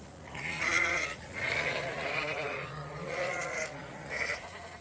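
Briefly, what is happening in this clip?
Sheep bleating.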